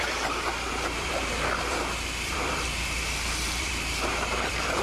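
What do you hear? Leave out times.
An 8 gpm pressure washer's wand spraying a hissing jet of water into a roof gutter.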